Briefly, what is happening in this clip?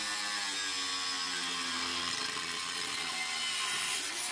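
Angle grinder cutting through the steel shell of a fridge compressor to take its top off.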